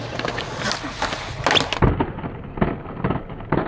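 Skateboard on concrete: wheels rolling and the board clacking against the ground, with the sharpest clack a little under two seconds in. After that come a few duller knocks.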